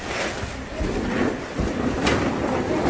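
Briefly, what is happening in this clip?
Bedding and a foam mattress being handled: fabric rustling and soft bumps as the mattress is lifted and stood on its edge against the wall.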